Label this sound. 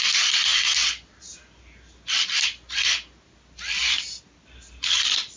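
robot car motor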